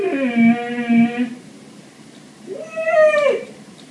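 Labrador–Weimaraner mix dog whining, excited by a bird outside. There are two long drawn-out whines: the first falls in pitch and is held low, and the second, about three seconds in, rises and then falls.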